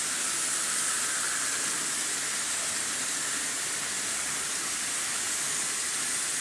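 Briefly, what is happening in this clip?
Märklin H0 model trains running on metal M-track.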